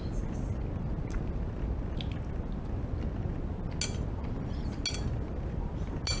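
Metal spoon clinking against a ceramic plate while scooping fried rice: three sharp clinks about a second apart, the last one loudest.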